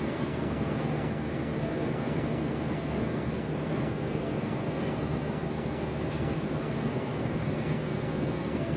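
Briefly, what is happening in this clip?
Passenger train's stainless-steel coaches rolling along a station platform: a steady, unbroken rumble of wheels on rail that carries on as the last coach draws away.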